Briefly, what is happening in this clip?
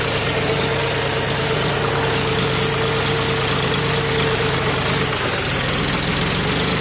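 A John Deere tractor's diesel engine running steadily under load, with the rear tyre churning through mud and splashing water.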